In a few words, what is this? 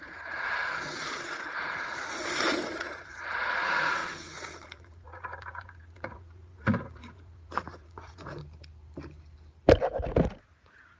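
pouring corn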